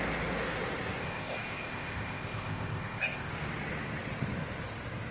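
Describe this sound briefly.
Loaded sugarcane trucks and other traffic running down a hill road: engines and tyre noise.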